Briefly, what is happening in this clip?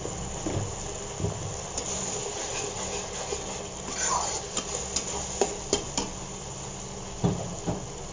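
A metal spatula stirs and scrapes a thick masala paste that is sizzling in oil in a kadhai.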